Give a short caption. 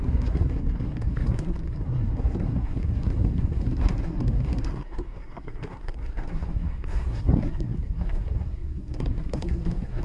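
Mountain bike descending a rough dirt trail: wind buffeting the chest-mounted microphone, tyres rolling over dirt and stones, and many small knocks and rattles from the bike over the bumps.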